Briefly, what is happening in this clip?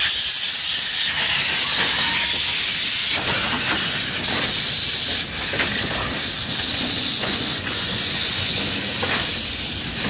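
Small narrow-gauge steam locomotive letting off steam in repeated loud hisses.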